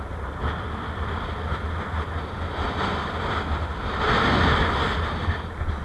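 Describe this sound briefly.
Strong wind of about 27 knots buffeting an action camera's microphone, mixed with water rushing under a kiteboard in the surf, swelling and easing in long surges.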